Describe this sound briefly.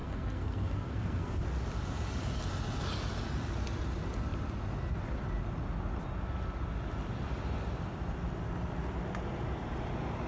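Trucks driving around a construction site.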